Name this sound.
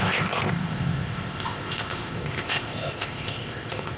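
hand tools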